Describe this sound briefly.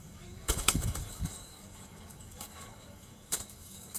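Ringneck dove flapping its wings in a wire cage.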